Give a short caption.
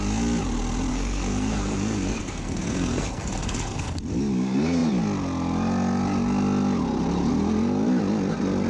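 An engine revving up and down over and over.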